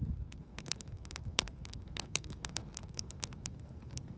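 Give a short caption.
Horses walking through deep snow: faint, scattered crunches of hooves in the snow and creaks and clicks of saddle and pack tack, with a few dull thuds.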